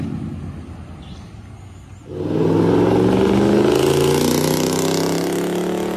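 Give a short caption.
2020 Toyota Tundra's 5.7-litre V8 through a Fi valvetronic cat-back exhaust.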